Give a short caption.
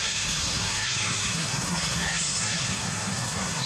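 Scattered short, high chirping animal calls in forest.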